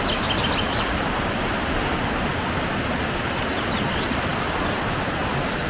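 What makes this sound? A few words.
songbird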